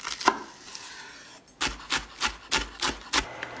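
Chef's knife slicing an onion on a bamboo cutting board, each cut knocking on the wood: a few quick cuts, a short pause, then a run of about seven even chops, roughly three a second, that stops shortly before the end.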